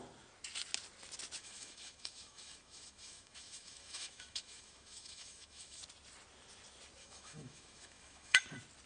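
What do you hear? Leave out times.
A forged steel connecting rod and a piston being handled on a workbench.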